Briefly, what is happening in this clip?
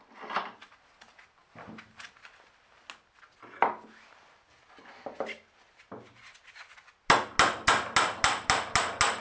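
Hammer blows on a rusty axe head clamped in a steel bench vise.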